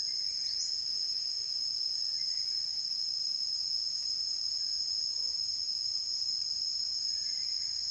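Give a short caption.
Loud, steady, high-pitched insect drone that runs unbroken, typical of a tropical forest chorus of cicadas or crickets.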